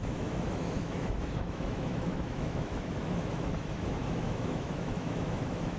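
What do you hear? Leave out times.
Large barn ventilation fans running: a loud, steady rushing noise with a low hum underneath.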